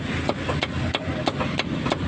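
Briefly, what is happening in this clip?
Cleaver chopping meat on a chopping block.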